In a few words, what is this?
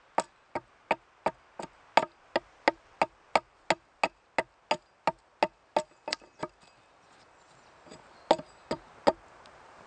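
axe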